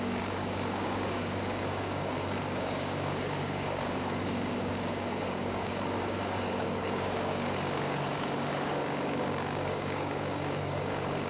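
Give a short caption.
Military transport aircraft's engines running, heard from inside the cabin with the rear cargo ramp open.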